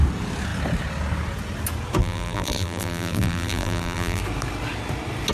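A few sharp clicks and knocks from handling inside a car cabin, the loudest about two and a half seconds in and another near the end, over a steady low hum.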